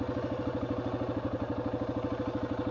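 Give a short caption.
Yamaha XT250's single-cylinder four-stroke engine pulling away.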